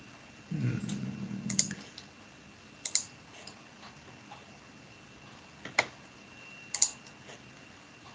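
Several separate computer mouse clicks a second or more apart, with a brief low rumble about half a second in and a faint steady high tone underneath.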